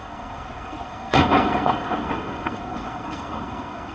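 Aerial firework shell bursting: one loud bang about a second in, followed by a few fainter pops and echo that die away.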